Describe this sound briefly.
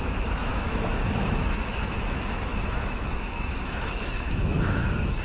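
Wind rumbling on an action camera's microphone while a bicycle is ridden along a town street, with road traffic running in the background.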